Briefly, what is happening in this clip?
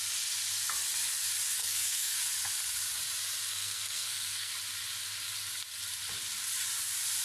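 Freshly added chopped tomatoes and green chillies sizzling steadily in hot oil in a steel pot, with a wooden spoon stirring and knocking against the pot a few times.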